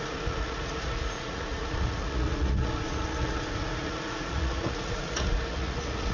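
Truck engine running steadily, a pickup being pulled backward out of soft sand by a tow truck, with wind buffeting the microphone in low rumbles.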